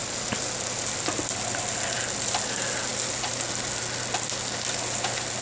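Eggs frying in butter in a nonstick skillet: a faint, steady sizzle with scattered small pops and crackles.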